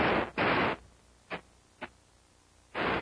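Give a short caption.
Revolver shots in a gunfight on an old film soundtrack.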